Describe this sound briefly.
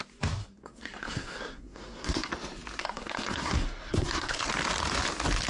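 Large plastic mass-gainer bags crinkling and rustling as they are handled, with a few sharp knocks and crackles along the way.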